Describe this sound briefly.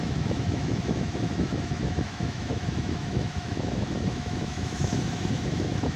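Steady engine and road noise of a small motor vehicle that the camera rides on, loud and continuous throughout: a lot of noise.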